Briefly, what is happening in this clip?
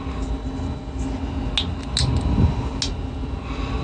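Plastic Lego bricks being handled and pressed together, giving scattered sharp clicks and snaps.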